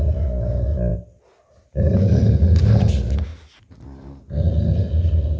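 Old golden retriever growling in play during a tug-of-war over a plush toy: three long, low growls with short breaks between them.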